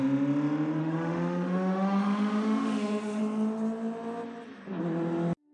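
Peugeot 205 rally car's engine accelerating hard, its note rising steadily for about three seconds, then fading as the car pulls away. The sound cuts off abruptly about five and a half seconds in.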